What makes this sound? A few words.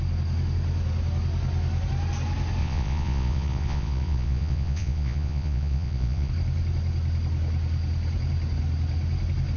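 car engine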